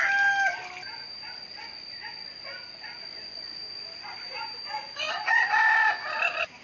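Chickens clucking and a rooster crowing, busiest in the second half, over a faint steady high-pitched whine.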